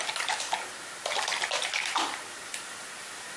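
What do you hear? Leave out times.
Handling noise.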